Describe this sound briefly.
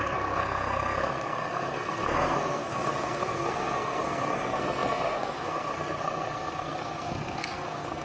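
JCB 3DX backhoe loader's diesel engine running steadily while the machine moves with a concrete culvert pipe slung from its front loader bucket.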